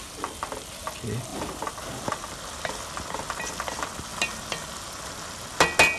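A wooden spatula stirring and scraping wet rice in a metal pot over a low sizzle. Near the end, a quick run of about eight sharp knocks as the spatula is tapped against the pot, which rings.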